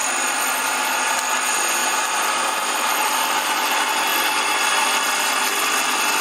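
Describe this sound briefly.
Electric vertical colloid mill running steadily while grinding ginger into a fine paste: a continuous, even machine whine with several steady tones.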